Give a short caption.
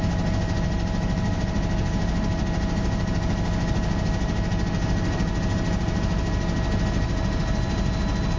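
Helicopter in cruising flight heard from inside the cockpit: a steady drone of engine and rotors with several constant humming tones.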